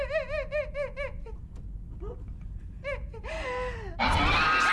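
A woman crying in rapid, shaky whimpering sobs, then a falling wail. About four seconds in comes a sudden loud crash with screaming.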